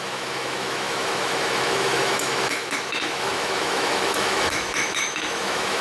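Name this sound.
hammer on anvil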